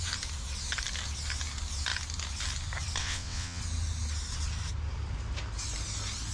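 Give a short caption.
Aerosol spray paint can hissing in long, continuous passes as paint is filled in, broken by a few brief pauses.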